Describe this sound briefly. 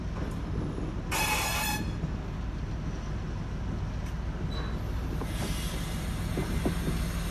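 M62 diesel locomotive's two-stroke V12 diesel running steadily as it approaches and passes close by with a freight wagon.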